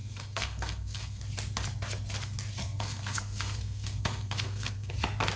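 Tarot cards being shuffled by hand, a quick run of soft papery clicks, over a steady low hum.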